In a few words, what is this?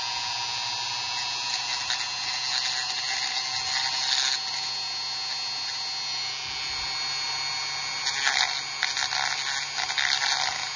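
rotary tool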